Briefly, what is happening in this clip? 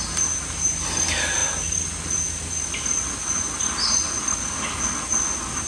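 Steady high-pitched chirring of crickets.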